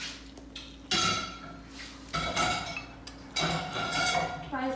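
Metal spoons clinking and scraping against ceramic bowls as children eat: several sharp, ringing clinks, the loudest about a second in.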